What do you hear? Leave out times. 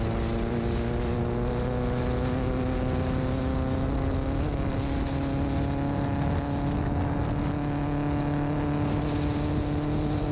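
Off-road buggy's engine running hard at speed.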